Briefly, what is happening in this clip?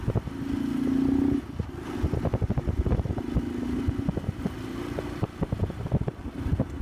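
Honda Twister's 110cc single-cylinder four-stroke engine running on the move with its air filter removed, a modification meant to give it a racier sound. The engine note rises and falls again and again with the throttle, with gusty wind noise on the microphone.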